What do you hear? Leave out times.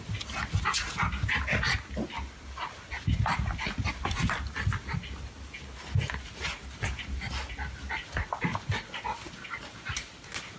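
Two Norfolk terriers playing tug of war with a toy, panting hard, with irregular short scuffles and dog noises.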